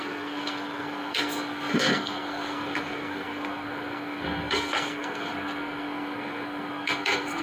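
Metal spatula clanking and scraping against a stainless steel pan while chicken pieces are stirred into masala, in scattered strikes that often come in quick pairs. A steady low hum runs underneath.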